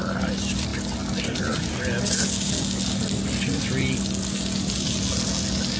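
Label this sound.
grill sizzle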